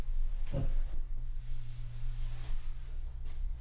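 A steady low hum with a faint hiss behind it, and one short spoken word near the start.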